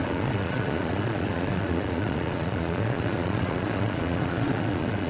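Steady, loud mechanical drone with an even hiss above it, unchanging throughout.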